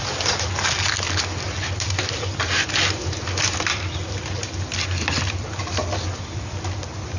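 Hands rubbing and turning a raw, spice-coated whole goose on a parchment-lined metal baking tray: irregular crinkling of the paper and rubbing of skin, with scattered short sharp ticks, the loudest a little after a second in, at two seconds and after five seconds, over a low steady hum.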